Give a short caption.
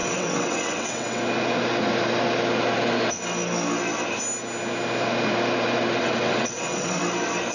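Radial arm saw with a thin fret-slotting blade running steadily alongside a shop vacuum, cutting fret slots into an ebony fretboard one after another.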